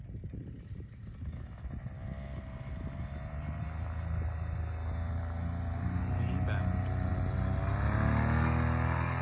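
Paramotor engine running up for a takeoff run, getting steadily louder, then rising in pitch near the end as it goes to full power.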